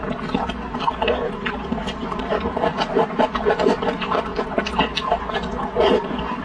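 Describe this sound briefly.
Close-miked eating of soft rice noodle rolls in chili sauce: wet chewing, slurping and lip smacks, coming as many irregular short clicks and pops.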